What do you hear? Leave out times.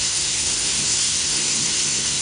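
1500 W handheld fiber laser welder with wire feed welding a seam between two steel plates: a steady hiss.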